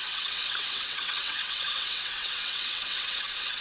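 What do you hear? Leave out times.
Heavy thunderstorm rain falling steadily, an even hiss with a few faint ticks.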